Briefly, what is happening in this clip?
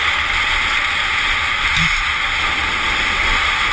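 Wind buffeting the microphone of a helmet-mounted camera, with the steady rolling crunch and rattle of tyres on a fast dirt-and-gravel trail descent, and a few small knocks from the bumps.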